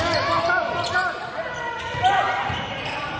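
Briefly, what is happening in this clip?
Basketball game sounds in a gym hall: a basketball repeatedly bouncing on a hardwood court, many short high squeaks from sneakers on the floor, and indistinct shouts from players and the bench, all echoing in the hall.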